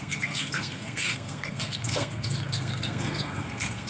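Water splashing and dripping in irregular small splashes and drips, over a faint steady low hum.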